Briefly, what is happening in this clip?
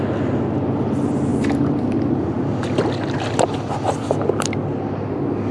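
Steady low motor hum, with a few sharp clicks and knocks scattered through it.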